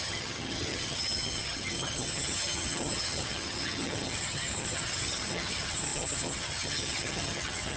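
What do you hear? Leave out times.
Container freight train's loaded flat wagons rolling past: a steady rumble of wheels on rail with irregular clatter over the joints and a thin, high wheel squeal above it.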